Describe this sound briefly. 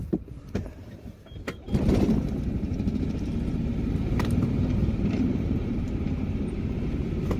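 A golf cart ride: a few clicks.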